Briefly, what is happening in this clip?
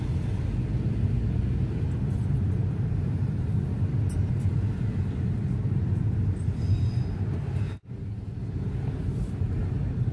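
Car cabin noise while driving: a steady low rumble of engine and tyres heard from inside the car.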